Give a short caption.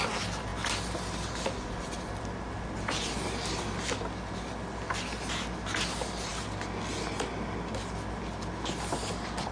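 Pages of a large, thick-papered hardcover book being turned by hand: faint, scattered paper rustles and soft taps over a steady low hum.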